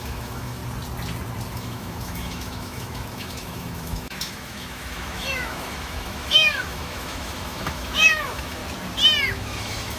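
Kitten mewing: a run of short, high-pitched cries, about four of them roughly a second apart, starting about five seconds in.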